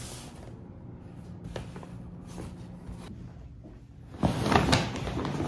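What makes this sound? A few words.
shopping bag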